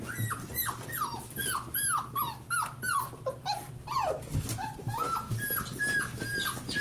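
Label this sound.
puppy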